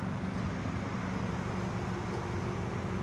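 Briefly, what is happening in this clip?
A car's engine running with a steady hum under road-like noise.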